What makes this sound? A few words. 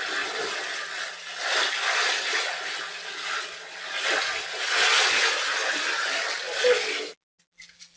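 shower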